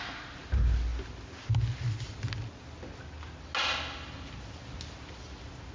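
Scattered handling knocks at a doorway: a click at the start, low thumps about one and two seconds in, and a sharp click with a brief ring about four seconds in.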